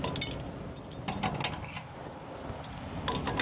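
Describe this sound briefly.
Irregular metal clicks and clanks of tow gear being fitted around a car's wheel, over a low steady rumble.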